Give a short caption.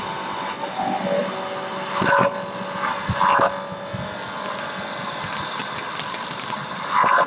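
Backknife blade of a CNC wood lathe cutting a spinning wooden spindle: a steady cutting noise.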